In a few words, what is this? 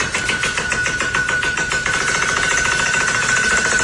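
clicking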